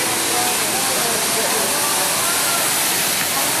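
A steady rushing noise, like running water, at an even level, with faint voices in the background and a brown paper wrapper crinkling as it is handled.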